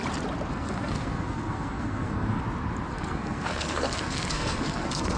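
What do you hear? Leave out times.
Rushing river water with wind buffeting the microphone, and scattered small splashes and clicks.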